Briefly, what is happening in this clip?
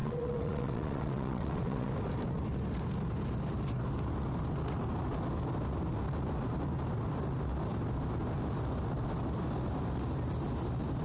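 Airbus A330's jet engines and airflow heard from inside the passenger cabin during the takeoff roll, liftoff and initial climb: a loud, steady low rumble with a rushing noise over it.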